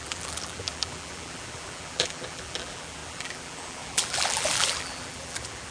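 A short splash at the water's surface about four seconds in, preceded by a few light clicks and knocks, over a steady hiss.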